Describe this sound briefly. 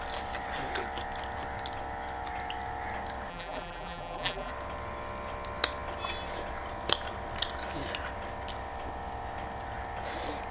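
Close-miked chewing of rice and chicken curry eaten by hand, with many short wet mouth clicks and smacks scattered irregularly, over a steady background hum.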